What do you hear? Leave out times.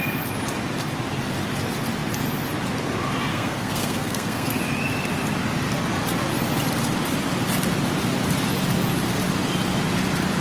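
Steady outdoor background of distant road traffic.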